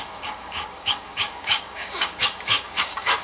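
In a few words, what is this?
dog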